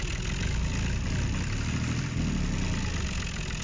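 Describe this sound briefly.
A tractor engine running steadily with a fast, even pulsing.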